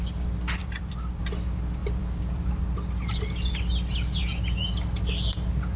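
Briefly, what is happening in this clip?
Backyard songbirds calling at a feeder.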